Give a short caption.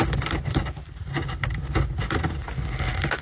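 A hamster gnawing at a peanut in its shell: quick, irregular little crunching clicks of its teeth on the shell.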